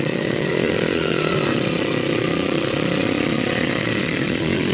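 A small engine running steadily, its pitch rising slightly about a second in, fading out near the end.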